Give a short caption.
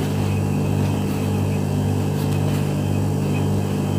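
A steady low hum, with a few faint clicks and rustles of fabric being handled.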